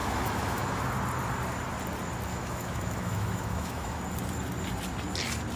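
Road traffic going by: a steady wash of tyre and engine noise over a low rumble, loudest at the start and easing off a little.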